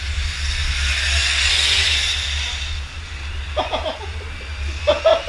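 A radio-controlled car running on the track, its whir swelling over about two seconds and then fading, over a steady low rumble. Brief voices come in near the end.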